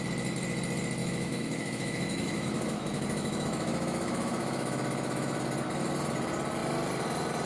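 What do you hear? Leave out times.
Ryu brush cutter's small two-stroke engine running on its first test, steady and loud. Its speed changes several times.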